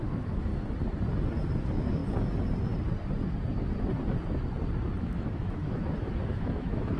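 Wind rushing over the microphone of a motorcycle riding at speed, a steady low rumble with engine and road noise underneath.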